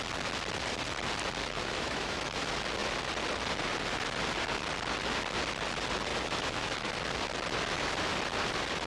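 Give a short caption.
Steady wind rush on the microphone of a motorcycle cruising at road speed, the engine and tyre noise buried under it with no clear pitch change.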